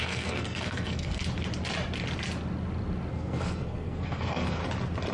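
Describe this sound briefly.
Plastic cookie wrappers crinkling and crackling as they are torn open by hand. The crackles come in irregular clusters.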